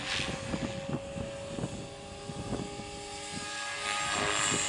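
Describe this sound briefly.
Align T-Rex 500 electric RC helicopter flying aerobatics, its rotor and motor whine rising and falling in pitch as it manoeuvres.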